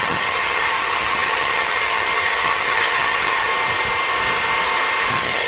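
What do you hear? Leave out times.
KitchenAid Artisan stand mixer running steadily, its motor giving a steady whine as the beater mixes oil and sugars in a glass bowl, with a few faint clicks.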